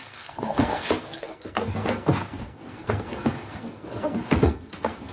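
Cardboard box and packing being handled and rummaged through, with irregular rustles, scrapes and light knocks.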